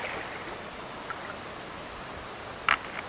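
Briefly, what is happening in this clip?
Hooked wels catfish thrashing at the water surface.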